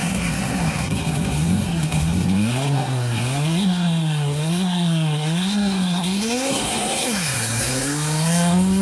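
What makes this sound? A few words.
race car engine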